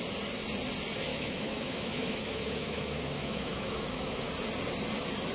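Large military transport aircraft's jet engines running steadily on the ground: a loud, constant roar with a high hissing whine.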